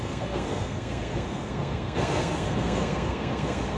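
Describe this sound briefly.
Toronto Bombardier T1 subway car running on the rails, a steady rumble and rail noise heard from inside the car.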